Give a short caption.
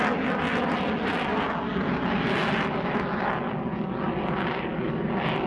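Dassault Mirage 2000's single SNECMA M53 jet engine running loud and steady as the fighter flies a display pass.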